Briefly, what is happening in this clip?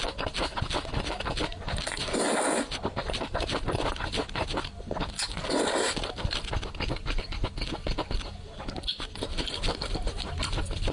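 Slurping of thick noodles in a saucy chili dressing.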